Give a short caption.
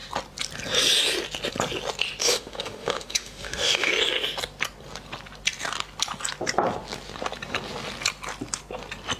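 Close-miked eating sounds of spicy braised beef bone marrow.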